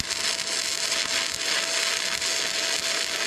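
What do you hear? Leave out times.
Small inverter arc welder laying a weld: a steady crackling, sizzling arc with a thin, steady whine underneath.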